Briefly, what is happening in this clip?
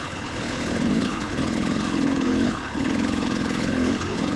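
KTM 300XC-W single-cylinder two-stroke dirt bike engine revving up and down over and over, its pitch climbing and falling as the throttle is worked through rough enduro terrain.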